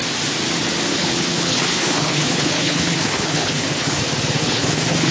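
An engine running, heard as a steady low hum that comes in about half a second in and grows louder, over a steady hiss.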